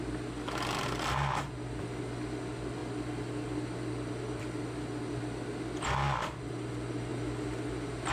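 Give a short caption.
Industrial sewing machine, its motor humming steadily, with several short, louder bursts as it stitches the fabric in quick runs.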